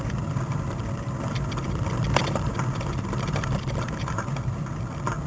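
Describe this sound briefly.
Steady rumble of a bike ride heard through a bike-mounted camera.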